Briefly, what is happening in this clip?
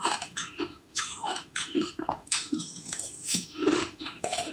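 Close-up chewing and crunching of mouthfuls of a granular green food, with a metal spoon scooping in a steel bowl.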